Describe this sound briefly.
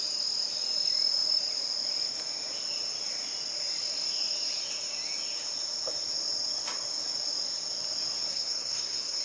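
Chorus of singing insects: several steady, high-pitched trills overlapping, with individual singers dropping in and out.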